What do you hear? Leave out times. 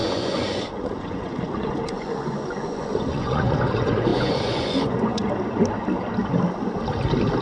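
A scuba diver breathing through a regulator underwater: a short hiss on each breath in.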